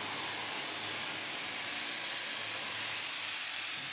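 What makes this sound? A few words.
power tool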